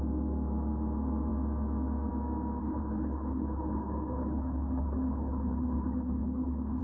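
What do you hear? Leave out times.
Large Paiste Mercury planetary gong played continuously with a soft mallet.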